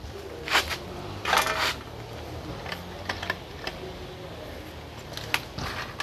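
Light metallic clicks and clinks as an angle grinder's cutting disc and its flange are handled. Two louder clatters come about a half and one and a half seconds in, then sparse faint clicks.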